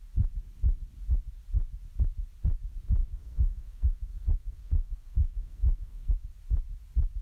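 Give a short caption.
A person's heartbeat recovering after exercise: a steady, even run of low thumps.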